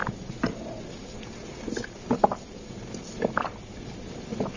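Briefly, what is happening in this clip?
Close-up mouth sounds of someone drinking water from a glass jar: faint, irregular gulps and swallows with small wet clicks.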